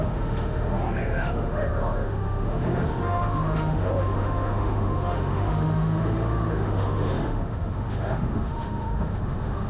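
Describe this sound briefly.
Sherp amphibious ATV's diesel engine running steadily with a low drone.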